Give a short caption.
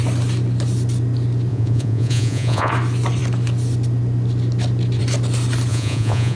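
Paper pages of a large paperback activity book being flipped and rustled by hand: a string of soft swishes with a few sharper page flaps, over a steady low hum.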